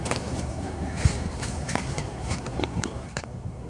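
Light, irregular clicks and taps, about three or four a second, over a low steady background rumble; they stop shortly before the end.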